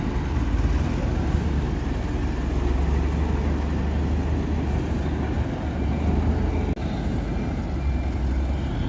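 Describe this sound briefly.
A FlixBus coach's diesel engine running with a low drone.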